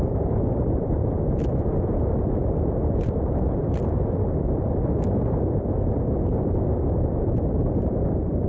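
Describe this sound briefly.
Heavy wind buffeting on the microphone of a camera on the bow of an aluminium motorboat running across choppy water, a steady loud rush with a few sharp ticks scattered through it.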